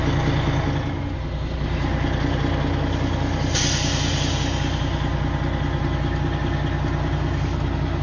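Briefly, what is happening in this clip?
Freightliner Classic XL semi truck's Detroit Diesel 12.7 engine running steadily at low speed during slow maneuvering.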